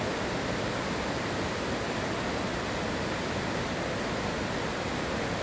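A two-tiered mountain waterfall pouring over rock ledges: a steady, even rush of falling water.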